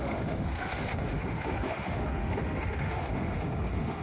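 Nilgiri Mountain Railway train running on a curve, heard from an open carriage doorway: a steady, loud rumble of the coaches on the track and the diesel locomotive ahead. A thin high whine rises slowly in pitch over the whole stretch.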